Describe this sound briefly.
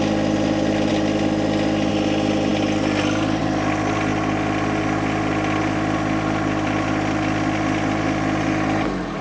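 John Deere subcompact tractor's diesel engine running steadily while the front loader is worked.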